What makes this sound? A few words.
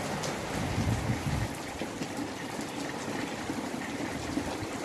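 rain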